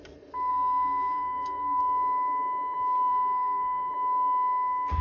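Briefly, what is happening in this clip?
Keys clicking in the ignition.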